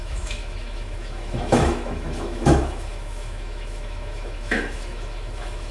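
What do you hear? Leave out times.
A few scattered knocks and thumps as a person shifts and steps about on a tiled bathroom floor.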